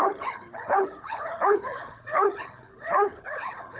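Adult male Rottweiler barking in a steady series, about six barks, one every three-quarters of a second, while lunging on its leash toward a person.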